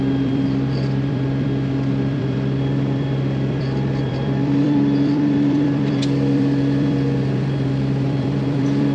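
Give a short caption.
Cat C15 diesel engine of a Peterbilt 379 truck running at a steady, unchanging speed, a constant drone with no revving.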